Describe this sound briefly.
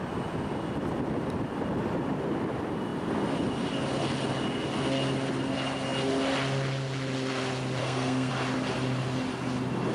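Airliner's engines running, a high thin whine rising slowly in pitch over a broad rushing noise.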